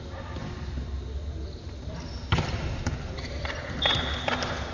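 A volleyball struck and bouncing on a hard indoor court: one sharp smack about halfway through and another at the very end, with a brief high squeak a little before the end.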